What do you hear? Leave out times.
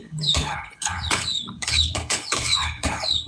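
Birds chirping again and again in quick chirps that fall in pitch, with sharp clicks of spoons and forks against plates as people eat.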